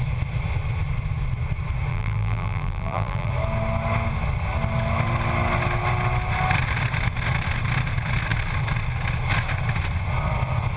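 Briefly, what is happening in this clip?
Nissan 350Z's 3.5-litre V6 heard from inside the cabin while lapping a race track: a heavy, steady drone under hard driving. The engine note climbs under acceleration several times, each climb breaking off as the revs drop.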